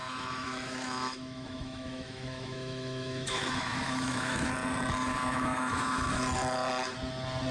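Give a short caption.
A jointer running with a steady whine while a rough-sawn board is fed across its spinning cutterhead.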